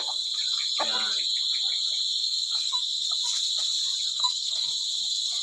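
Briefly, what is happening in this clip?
Steady high-pitched chorus of insects.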